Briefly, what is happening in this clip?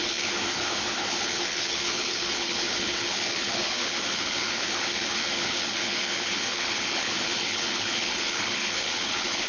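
Electric dog clipper running steadily with a continuous motor hum and hiss as it shaves off matted coat.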